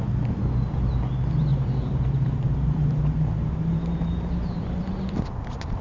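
Motorhome engine running as it drives slowly, its pitch rising gradually and then dropping off about five seconds in.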